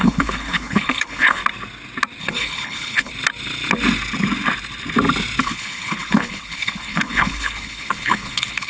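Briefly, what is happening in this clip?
Muffled low rumble of a stationary quad, heard through a GoPro's waterproof housing, with many irregular knocks and clicks as the rider shifts about on the machine.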